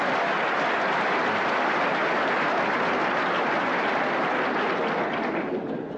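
Large audience laughing and applauding, fading away near the end.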